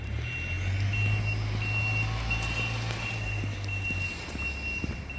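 A vehicle's reversing alarm beeping: one high tone repeating evenly, about one and a half beeps a second, starting just after the start, over a steady low rumble.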